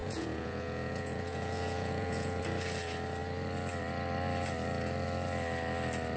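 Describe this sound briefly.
Backpack brush cutter's small petrol engine running at high speed while its blade cuts through grass and weeds. The engine note wavers up and down as the blade takes load.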